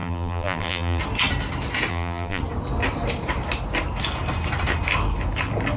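Close chewing and wet mouth smacks from eating rice and curry by hand, a string of short sharp clicks, along with fingers mixing rice on a steel plate.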